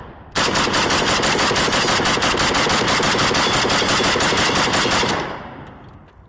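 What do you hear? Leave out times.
Riley Defense Krink, an AKS-74U-pattern rifle in 7.62x39 firing Tula ammunition: two single shots.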